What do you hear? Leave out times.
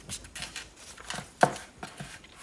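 Small paper cards being slid one by one across a wooden tabletop and set in place: irregular soft swishes of paper rubbing on wood, with an occasional light tap as a card is put down.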